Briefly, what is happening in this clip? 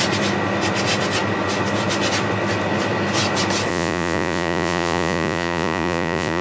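A brush scrubbing finish onto the wood surface of a turned conifer vessel: irregular, rapid scratchy bristle strokes. Under it runs a steady low hum with a thin high whine.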